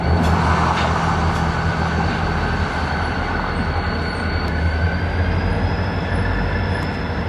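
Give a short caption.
Reading & Northern diesel locomotives hauling covered hopper cars, with a deep steady engine rumble and a steady high-pitched whine.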